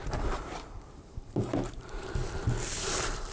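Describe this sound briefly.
Unboxing handling noise as a monitor light bar is lifted out of its cardboard box and foam insert: rustling.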